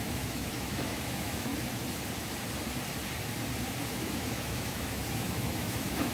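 Heavy rain and wind of a severe thunderstorm: a steady, unbroken rushing.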